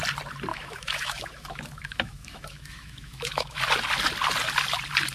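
Gill net being pulled aboard a small boat: water splashing and dripping in irregular bursts, busiest about three and a half to five seconds in, over a steady low hum.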